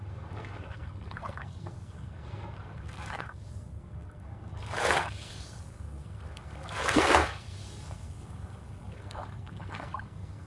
Southampton, NY, USA - Shoreline of the Bay
Recording of the beach shore at Elizabeth Morton Park.